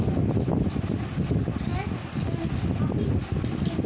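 Wrapper crinkling as chocolates are unwrapped, over a steady low background rumble, with a few brief bits of voice.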